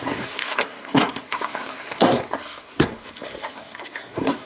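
Hand-handling knocks and clicks on a Husqvarna Rancher 455 chainsaw as its rear handle is worked loose from the body: a handful of sharp knocks, about a second apart.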